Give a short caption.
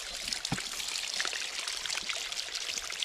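Water running and splashing over rocks in a creek or small waterfall, a steady trickling rush full of small splashes.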